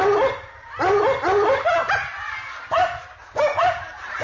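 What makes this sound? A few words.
dog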